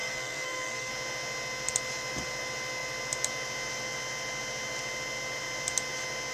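Steady electrical hum, with a few faint computer mouse clicks and one soft thump about two and a half seconds in.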